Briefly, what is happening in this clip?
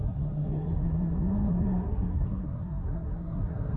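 2011 Honda Civic Si's 2.0-litre i-VTEC four-cylinder, fitted with an aftermarket header and exhaust, accelerating hard.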